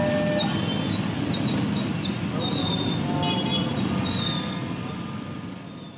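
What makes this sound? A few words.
level crossing alarm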